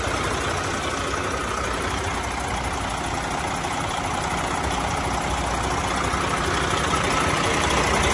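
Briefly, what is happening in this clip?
2005 Freightliner Columbia 120's diesel engine idling steadily, heard with the hood open.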